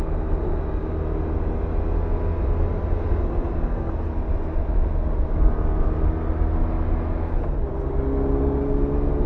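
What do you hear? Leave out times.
BMW R1100RT's air/oil-cooled boxer twin running at cruising speed, under heavy low wind rumble on the microphone.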